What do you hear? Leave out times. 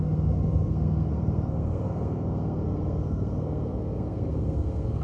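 Small waves lapping and splashing against shoreline boulders on a lake, under a steady low engine hum from a motorboat on the water, with a few sharper splashes.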